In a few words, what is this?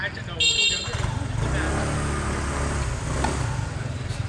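tennis ball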